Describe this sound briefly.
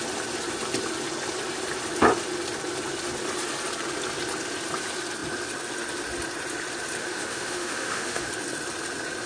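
Tomato-and-yogurt curry sauce simmering in a frying pan on a gas hob, a steady bubbling hiss.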